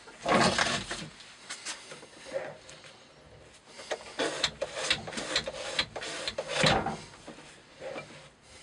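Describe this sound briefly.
Spyderco Para Military 2 knife blade in Maxamet steel slicing through natural-fibre rope again and again on a rope-cutting test rig: rasping cuts with sharp knocks from the rig, at uneven intervals.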